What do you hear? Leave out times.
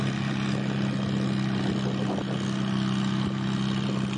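Tractor engines running steadily, one even, unchanging engine note throughout.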